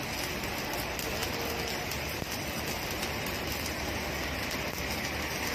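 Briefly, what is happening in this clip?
Stick-welding arc burning steadily as an electrode runs a vertical weld on steel plate.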